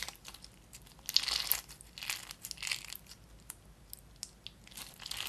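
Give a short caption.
Clear slime packed with small plastic beads being squeezed, folded and stretched by hand, the beads crunching and clicking in short bursts.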